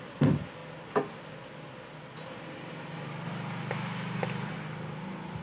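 Two sharp knocks about two-thirds of a second apart, the first much louder, then a low hum that swells and fades with a faint tick in it.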